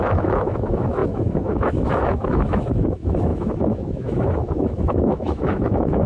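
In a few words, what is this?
wind noise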